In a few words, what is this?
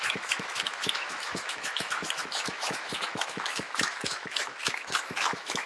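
applause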